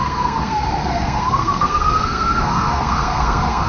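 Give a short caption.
Emergency vehicle siren wailing.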